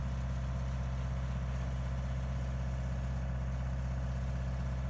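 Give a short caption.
Deutz Agroplus 70 tractor running at steady PTO speed, driving a Victory 6-inch wood chipper that is chipping branches and blowing the chips out of its chute. A loud, even drone with no let-up.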